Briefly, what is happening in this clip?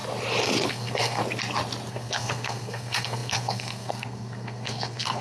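Close-up chewing and biting of a lettuce-leaf wrap of grilled pork sausage (nem nướng): many short, crisp crunches and wet mouth clicks at an uneven pace, over a faint low hum.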